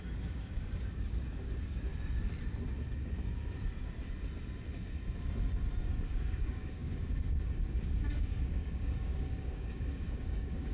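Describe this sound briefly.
Locomotive-hauled passenger train of Class 66 diesels and coaches rolling past.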